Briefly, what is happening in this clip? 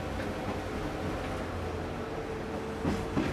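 Interior sound of a moving KiHa 20 diesel railcar.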